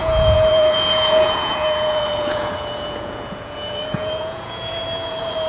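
TechOne Neptune flying wing's 64 mm electric ducted fan whining steadily in flight, its pitch wandering slightly up and down. A rush of air sits under the tone, strongest in the first couple of seconds.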